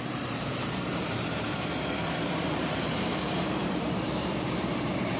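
Diesel tractor-trailer hauling a shipping container passing close, its engine running steadily under a continuous hiss of traffic noise.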